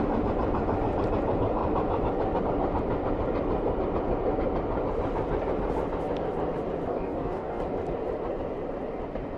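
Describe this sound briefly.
Steam locomotive working hard up the grade across a viaduct, its exhaust beating in a rapid, even rhythm over the rumble of the train.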